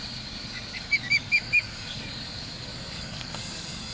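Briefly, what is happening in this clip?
Osprey calling.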